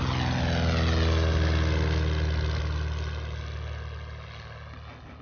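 Single-engine propeller airplane flying low past: the engine and propeller note drops in pitch as it goes by, then fades away.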